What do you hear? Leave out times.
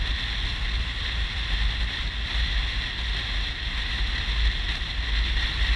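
Touring motorcycle under way at steady road speed: constant wind rush on the microphone over the engine and tyre noise, with a deep rumble underneath.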